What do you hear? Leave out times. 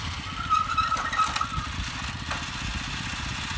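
Honda Komame F200 mini tiller's 2 hp engine running steadily with a rapid low firing beat.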